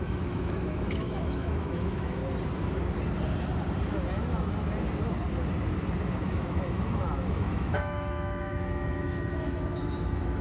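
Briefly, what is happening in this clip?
Church bell tolling slowly.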